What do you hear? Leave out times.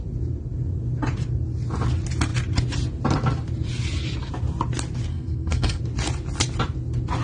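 Trading cards being handled and slid into plastic sleeves and rigid top loaders by gloved hands: scattered light clicks, scrapes and rustles of card and plastic, over a steady low hum.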